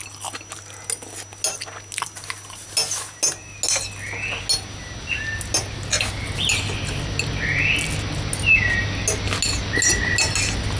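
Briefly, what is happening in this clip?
Metal fork clinking and scraping on a ceramic dinner plate while eating, in irregular taps.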